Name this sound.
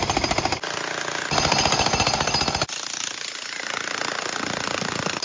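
demolition hammer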